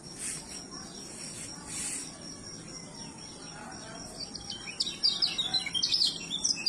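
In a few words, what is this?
white-eye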